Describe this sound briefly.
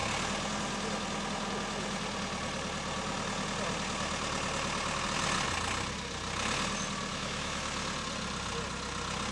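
Apollo 85 hp tractor's diesel engine running steadily while its front-end loader digs into a soil pile.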